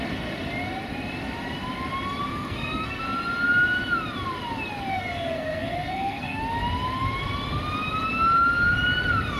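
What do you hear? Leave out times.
Emergency vehicle siren wailing.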